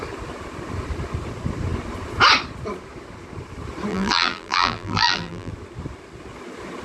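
A small black-and-tan puppy barking: four short, high-pitched yaps, one about two seconds in and then three in quick succession.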